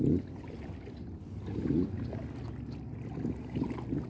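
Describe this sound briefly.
Small two-stroke outboard motor running steadily at low speed.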